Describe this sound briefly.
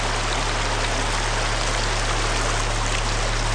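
Steady, even rushing noise, much like running water, with a low steady hum beneath it; nothing in it starts or stops.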